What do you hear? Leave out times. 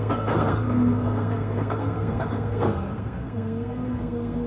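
Remu EX 140 screening bucket's spinning screening rotors crunching through soil and stones, a dense run of sharp clicks and crunches over the excavator's steady hum.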